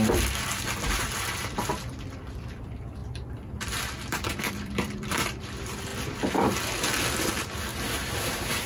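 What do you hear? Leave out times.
Cardboard packing and bubble wrap being handled while a box is unpacked.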